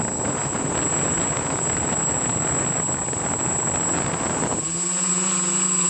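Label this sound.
quadcopter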